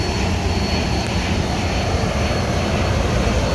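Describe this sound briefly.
Union Pacific passenger cars rolling past at close range.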